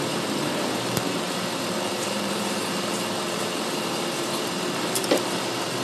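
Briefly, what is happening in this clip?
A steady mechanical hum with a few sharp clicks and knocks from hoses and fittings being handled in an engine bay.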